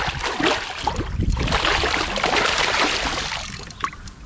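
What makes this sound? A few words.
fish splashing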